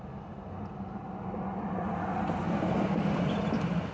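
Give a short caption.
A car driving past.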